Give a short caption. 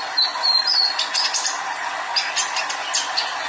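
Young male sunbird, the cage bird known in Indonesian bird-keeping as kolibri ninja, singing in a run of rapid, high chirps and twitters.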